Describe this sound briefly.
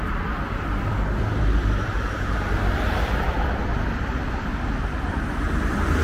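Road traffic noise mixed with wind buffeting the microphone in a steady low rumble.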